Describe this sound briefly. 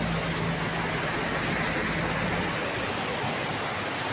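Heavy rain pouring down steadily, a dense hiss of rain on the street and floodwater.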